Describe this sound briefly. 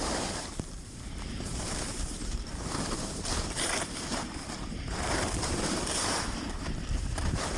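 Wind buffeting a GoPro's microphone while skiing downhill, a steady low rumble.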